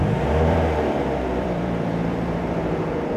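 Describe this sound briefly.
A car engine revving up as the car pulls out of a parallel parking space and drives off.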